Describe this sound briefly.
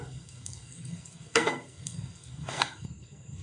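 Steel spatula scraping and clicking against a nonstick frying pan in several separate strokes as egg-coated patties are lifted out of shallow oil, with a faint sizzle of the oil underneath.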